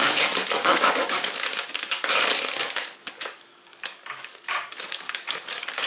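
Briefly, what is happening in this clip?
Plastic bag of frozen mixed vegetables crinkling as it is cut open with scissors and handled. The rustling comes in about three bouts with short pauses between them.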